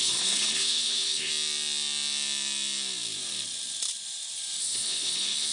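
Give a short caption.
Ducati Monster 1200's L-twin engine revving through a MIVV MK3 slip-on exhaust: a few throttle blips.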